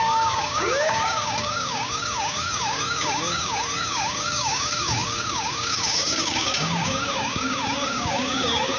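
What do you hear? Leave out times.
Emergency-vehicle siren in a fast yelp.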